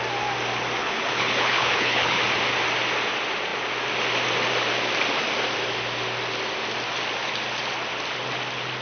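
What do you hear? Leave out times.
High-speed passenger catamaran's engines running with a steady low drone of several level tones, over a rush of water churned up at its stern as it manoeuvres to berth.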